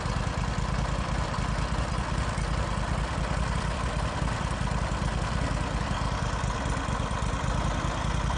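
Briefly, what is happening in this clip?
Engine of a Hudson Oscar 336 Pro portable bandsaw mill idling steadily.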